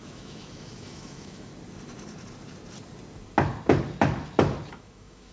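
Four sharp knocks on a door in quick, even succession, about three a second, against quiet room tone.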